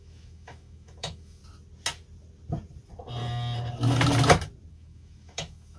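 Restored Nelco electric sewing machine run briefly for about a second, a little past the middle, its motor giving a steady hum; a few light clicks come before it.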